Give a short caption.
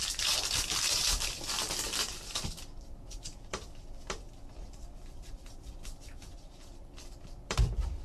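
Trading cards handled and flipped through by hand.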